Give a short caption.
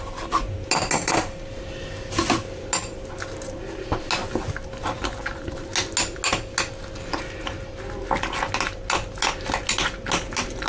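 Metal spoon clinking and scraping against a ceramic bowl and a plastic yogurt cup as yogurt is spooned out and stirred into chopped dates and walnuts: irregular clusters of sharp clinks.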